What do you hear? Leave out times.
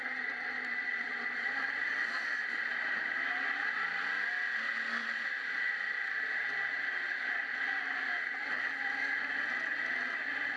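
Off-road vehicle's engine running as it drives over a dirt track, heard from a camera mounted by the front suspension, its pitch rising and falling as it revs, over a steady hiss.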